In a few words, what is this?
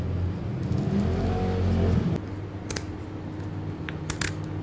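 scissors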